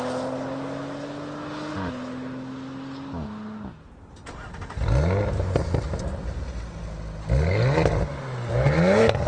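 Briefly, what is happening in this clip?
Audi RS5 Competition Plus twin-turbo V6 exhaust pulling through the gears, its note climbing and dropping back at each upshift.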